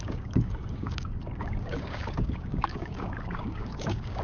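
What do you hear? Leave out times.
Lake water splashing and lapping against a fishing kayak's hull, with many small irregular splashes and knocks over a steady low rumble.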